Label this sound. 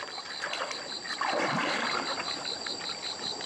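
water splashing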